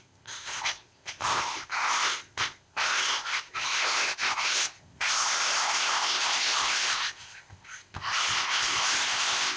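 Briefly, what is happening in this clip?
A brush scrubbing foamy vinyl cleaner into grained vinyl upholstery trim, working the dirt out of the grain.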